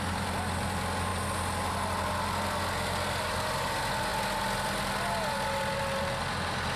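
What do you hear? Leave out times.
Tractor diesel engines running steadily as tractors drive slowly past, first a Fendt tractor.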